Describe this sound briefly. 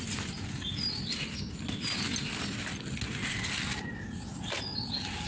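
Leutia greens being picked by hand: the foliage rustles, and stems snap off with irregular sharp clicks.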